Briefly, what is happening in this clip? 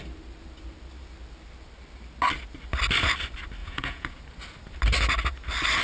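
Handling noise close to the microphone: short bursts of scraping and rubbing with a few sharp clicks.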